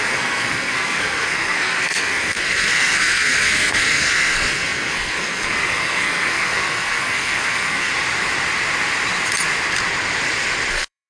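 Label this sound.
weir water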